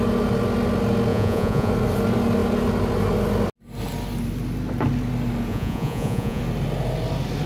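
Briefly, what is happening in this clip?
Hitachi mini excavator's diesel engine running steadily as it digs.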